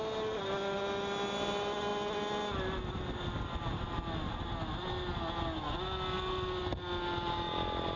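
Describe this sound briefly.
Two-stroke racing motorcycle engine at race speed, heard onboard, its pitch climbing and falling as it runs up through the gears, slows for corners and drives out again, with wind rushing over the microphone.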